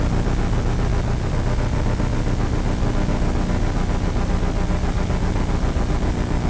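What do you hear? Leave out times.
Steady low hum with an even hiss: room tone of the council chamber through its sound system.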